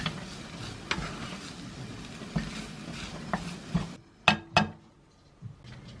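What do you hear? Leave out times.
Wooden spatula stirring and scraping kimchi fried rice around a nonstick frying pan, with a light sizzle from the pan and small clicks of the spatula.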